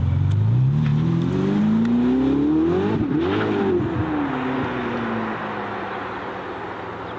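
Ferrari SF90 Stradale's twin-turbo V8 accelerating hard, its revs climbing steadily through a gear. About three and a half seconds in, a gearshift drops the pitch, and the engine note then fades as the car pulls away.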